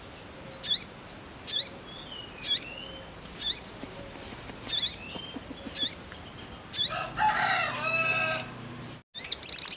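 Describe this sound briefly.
Male olive-backed sunbird (sogon) singing.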